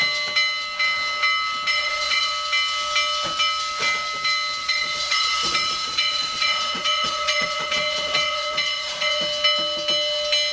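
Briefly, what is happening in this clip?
Steam locomotive bell on Union Pacific 844, rung by working its striker, sounds in steady regular strokes over hissing steam.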